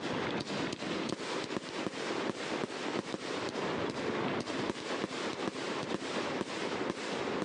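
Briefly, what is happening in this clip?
Aerial fireworks display.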